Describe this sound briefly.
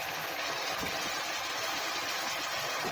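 Diced chicken thigh fillet sizzling in oil in a non-stick frying pan, a steady even hiss.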